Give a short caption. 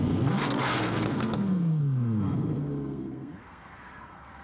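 Car engine sounds: a car passes with its engine note sweeping down in pitch, a quieter rushing noise follows.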